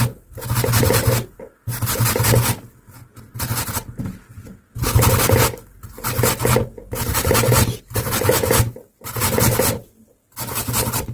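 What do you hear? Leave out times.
Peeled apples being grated by hand on a metal box grater.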